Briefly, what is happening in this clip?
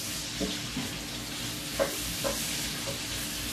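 Food sizzling in a pan on the stove, a steady hiss, with a few light knocks of a utensil against the pan.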